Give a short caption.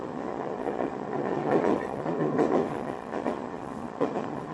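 Local electric train running, heard from inside the car.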